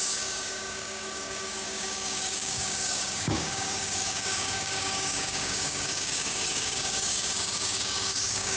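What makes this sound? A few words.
spray gun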